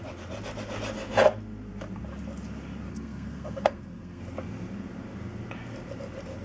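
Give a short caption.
Kitchen knife scraping and cutting against a plastic cutting board while the membrane and fat are trimmed off a raw skirt steak, with a few sharp knocks of the blade on the board.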